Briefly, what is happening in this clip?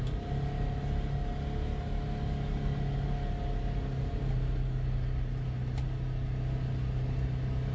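Engine of a small off-road vehicle running steadily as it drives over a grass trail.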